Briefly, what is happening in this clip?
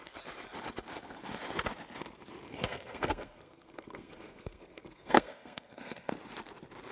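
Rustling and scraping handling noise from a head-worn microphone being repositioned at the wearer's ear and cheek. There are a few sharp knocks.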